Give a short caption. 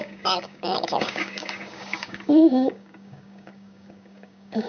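Short clicks, knocks and rustles of a plastic vacuum cleaner housing and its wiring being handled on a table.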